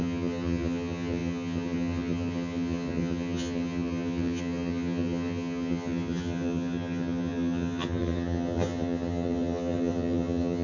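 A steady mechanical drone with a constant hum, like a running motor. A few light clicks and one sharper knock come near the end.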